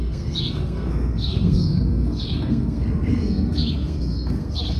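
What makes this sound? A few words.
bird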